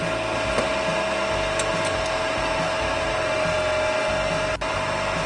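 A benchtop metal lathe is running with a steady motor whine while a 1/4 inch drill bit in the tailstock chuck bores into spinning aluminium round stock. The sound drops out briefly about four and a half seconds in.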